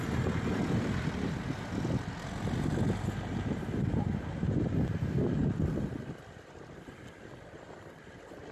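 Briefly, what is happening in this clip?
Farm tractor engine running as it pulls a loaded trailer away.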